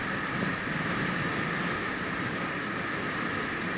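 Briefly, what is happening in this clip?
Steady rushing road and wind noise of a vehicle driving along at a constant speed.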